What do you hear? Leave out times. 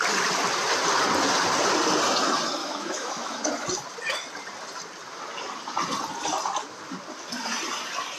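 Seawater sloshing and gurgling among concrete breakwater tetrapods as waves wash in and drain out, in uneven surges.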